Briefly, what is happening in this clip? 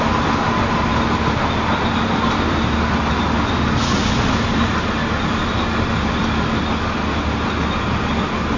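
Steady running noise of a moving public-transport vehicle heard from inside the cabin.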